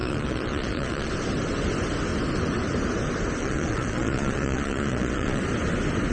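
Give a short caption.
Beach ambience: steady wash of surf with wind rumbling on the microphone and faint voices of people around.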